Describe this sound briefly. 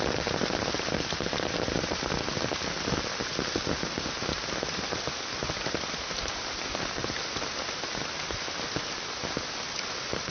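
Steady rain falling outdoors, an even hiss with many small drop hits throughout.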